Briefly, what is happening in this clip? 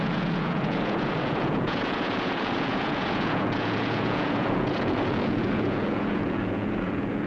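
World War II piston fighter-plane engines droning loudly and steadily on an old film soundtrack.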